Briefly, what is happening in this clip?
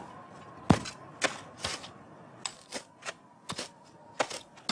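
Digging in earth.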